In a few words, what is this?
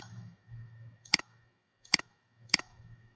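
computer mouse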